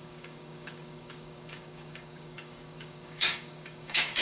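Mechanical timer of a Schumacher SE-2158 battery charger ticking faintly over a low steady hum, then three sharp clicks near the end as the newly fitted rotary charge-rate selector switch is turned through its detent positions.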